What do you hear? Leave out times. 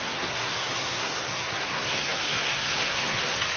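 Waterfall pouring over a rock ledge into a pool.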